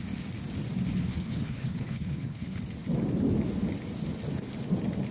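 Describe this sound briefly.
Steady rain falling, with thunder.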